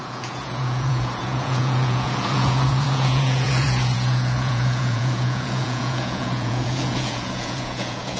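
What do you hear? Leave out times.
A small pickup truck drives past and pulls away down the road.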